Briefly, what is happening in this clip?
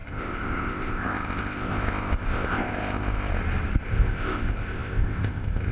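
Can-Am DS450 sport quad's single-cylinder four-stroke engine running hard under race throttle on a dirt track, heard from the rider's helmet camera.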